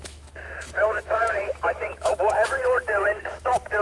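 Indistinct speech that sounds thin and narrow, lacking low and high tones, starting about half a second in, over a steady low hum.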